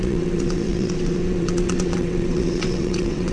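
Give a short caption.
Small clicks and taps of hands fitting wires into a controller board's screw terminals, a few of them sharper, over a steady electrical hum.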